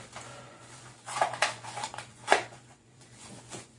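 Handling sounds of a Kydex appendix holster with a heavy-duty plastic belt clip being slipped back inside the waistband of jeans: a few short plastic clicks and knocks with cloth rustling, the sharpest about two and a half seconds in.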